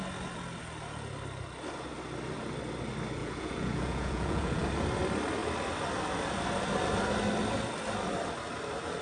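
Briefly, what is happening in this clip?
Motorbike engine running under way, its pitch rising and falling as the throttle opens and closes through the bends, with a steady rush of wind and road noise.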